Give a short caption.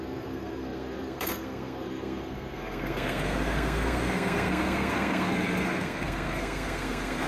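Caterpillar forklift running and driving.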